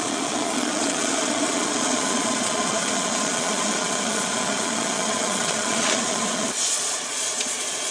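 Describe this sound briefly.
A few light clinks and rustles.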